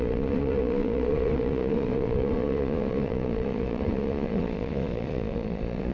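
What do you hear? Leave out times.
Tokyo Metro 05 series subway train running between stations, heard from inside the car: wheels on the rails and the steady hum of its permanent-magnet synchronous traction motors.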